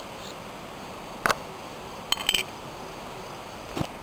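A few sharp clicks and light metal knocks as an opened Sterno fuel can is handled and set under a folding camp stove: one at the start, one about one and a half seconds in, a quick cluster around two and a half seconds, and one near the end, over a steady background hiss.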